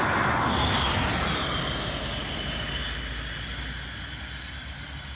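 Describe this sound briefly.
A vehicle passing by.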